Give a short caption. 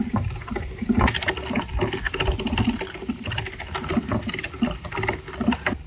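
Hand-cranked meat grinder mincing raw meat, with the handling of the wet meat: a run of irregular small clicks and squishes in several short stretches.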